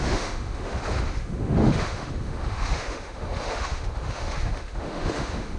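Wind buffeting the microphone over open water: a steady rushing with a heavy low rumble, swelling and easing about once a second.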